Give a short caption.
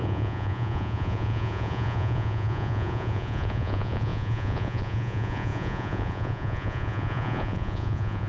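A tug's Caterpillar marine diesel engine running steadily under way, a deep even drone, with water rushing past the hull and wind on the microphone.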